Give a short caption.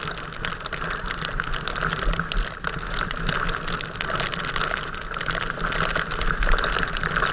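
Rain pattering on the camera's housing: a dense, irregular clicking of drops over a steady hiss.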